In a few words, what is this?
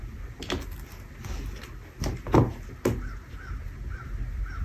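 cat pawing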